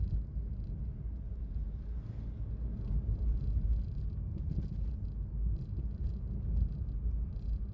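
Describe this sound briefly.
Low, steady rumble of a car driving on town streets, heard from inside the cabin: engine and road noise, with no sharp events standing out.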